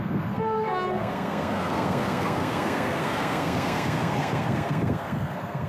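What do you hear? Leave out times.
Train passing through the station at speed.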